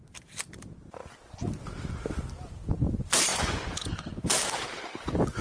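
Two shotgun shots about a second apart, with low wind and handling rumble on the microphone between them.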